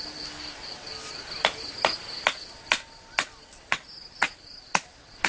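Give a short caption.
A hand-held stone pounding a wooden stake into the ground.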